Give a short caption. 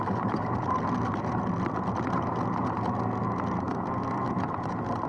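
ATV engine running steadily, its pitch wavering slightly with the throttle, with frequent rattles and knocks from the machine bouncing over rocks and roots on the trail.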